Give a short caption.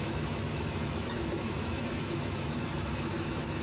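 Whole chicken frying in a pan of bubbling oil, under a steady low drone.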